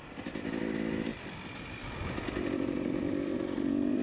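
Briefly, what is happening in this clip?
Dirt bike engine running under the rider, revving up and easing off over and over as the throttle opens and closes, with a few short drops in revs where the throttle is shut off or a gear is changed.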